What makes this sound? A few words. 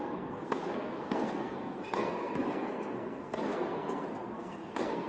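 tennis ball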